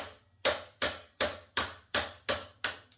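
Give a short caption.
Ball-peen hammer striking a steel pin punch to drive a 3/16-inch roll pin out of a steel oilfield anti-blowup tool.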